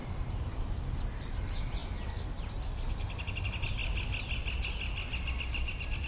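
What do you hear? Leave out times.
Birds calling at dusk: many quick, high chirps that sweep downward, repeated over and over.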